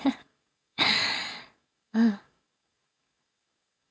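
A young woman's soft breathing and sighing: a short breath at the start, a breathy sigh about a second in that fades out, and a brief voiced sound just after two seconds.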